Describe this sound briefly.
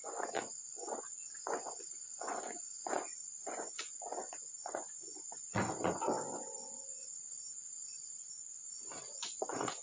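Steady high-pitched drone of insects, with scattered knocks and rustles from workers handling oil palm fruit bunches and loose fruit beside a loaded truck.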